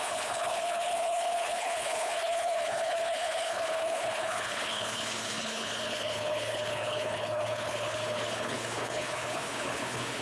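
Heavy diesel trucks passing on a wet road: engines running with a steady whine that slowly sinks in pitch, over the hiss of tyres on wet asphalt.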